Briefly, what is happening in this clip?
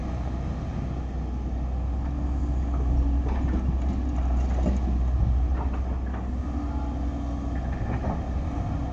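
LiuGong 915E crawler excavator's diesel engine running steadily under digging load.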